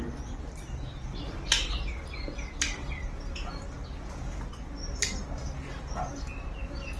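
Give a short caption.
Close-up eating by hand: chewing with a few sharp mouth clicks.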